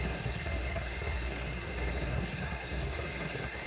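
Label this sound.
hand mixer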